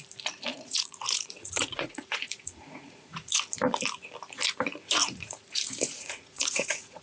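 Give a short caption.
Close-up mouth sounds of eating soft braised pig's trotters: chewing, biting and sucking at the meat, with wet smacks and lip clicks.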